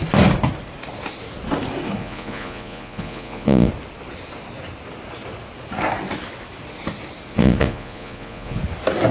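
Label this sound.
plastic bottle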